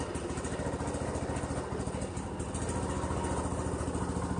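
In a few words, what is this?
garden tractor engine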